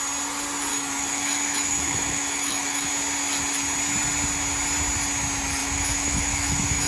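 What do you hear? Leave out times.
Dremel rotary tool fitted with a cutting stone running at a steady high speed.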